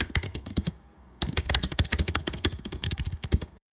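Computer keyboard being typed on: a quick run of keystrokes with a brief pause about a second in, then a second run that stops abruptly near the end.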